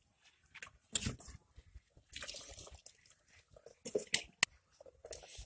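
A spoon stirring and scraping inside an earthenware cooking pot, with irregular crackles from ingredients frying in hot oil. There is one sharp tap about two-thirds of the way in.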